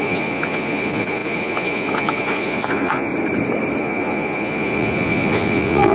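Steady high-pitched insect drone from the forest, with a few short bird chirps in the first second and a half. About six seconds in, a train horn begins to sound as a train approaches.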